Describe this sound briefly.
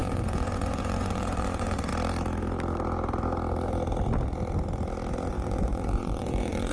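Small two-stroke pocket bike engine running fast and loud, freshly rebuilt with a cleaned carburetor, new fuel lines and new spark plug.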